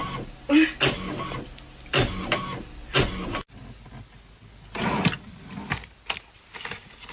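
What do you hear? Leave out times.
Home printer running.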